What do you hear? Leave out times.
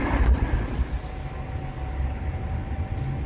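Car on the move heard from inside the cabin.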